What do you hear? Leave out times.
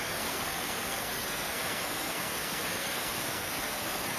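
Steady rush of pumped water pouring across a FlowRider artificial sheet wave.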